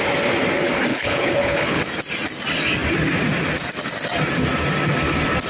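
Stick welding: the electric arc on the electrode rod crackling and sputtering steadily while tacking square hollow steel tube.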